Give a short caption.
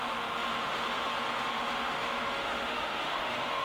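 Wood pellet production line running: a loud, steady machinery din with several whining motor tones.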